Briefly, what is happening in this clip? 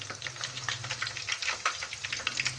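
Chicken samosas and spring rolls deep-frying in hot oil in a pan: a dense, steady crackle and sizzle of bubbling oil as the pieces are moved and turned with metal tongs. A low steady hum runs underneath.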